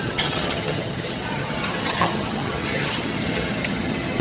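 Clinks of a serving scoop and bowl as food is dished up: one sharp clink about half a second in and a couple of lighter clicks near the end, over a steady background hum.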